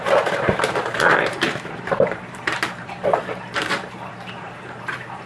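Rummaging in a cardboard box and handling plastic lure packaging: scattered rustling and crinkling, with a sharp click about two seconds in.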